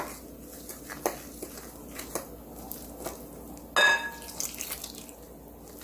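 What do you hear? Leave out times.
Wooden spoon stirring pancake flour and ice water into a batter in a glass mixing bowl, with soft scraping and small clicks.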